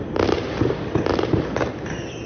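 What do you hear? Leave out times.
Fireworks display: aerial shells bursting in a rapid, irregular series of loud bangs with crackling, many of them overlapping.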